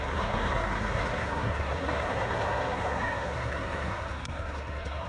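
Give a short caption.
Caterpillar C15 six-cylinder diesel engine of a 2007 Freightliner grain truck running as the truck drives slowly across a grass field.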